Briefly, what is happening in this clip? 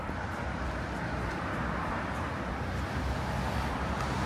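Road traffic: cars passing one after another over a steady background of engine and tyre noise.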